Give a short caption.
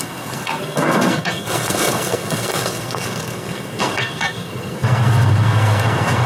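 Metal kitchen utensils clinking and knocking.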